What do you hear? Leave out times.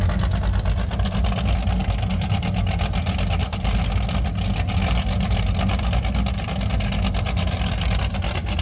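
Engines of high-performance catamaran powerboats idling close by, a loud, steady low rumble.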